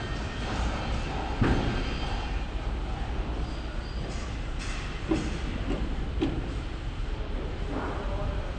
The Construction Site of the new and really huge "Sparkasse" (Bank) Building is a mess of really nice Working activities
Ulm, Germany, 28 March 2014